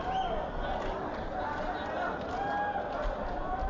Jogo do Vila Nova pela Serie B de 2009
10 August 2009, 22:00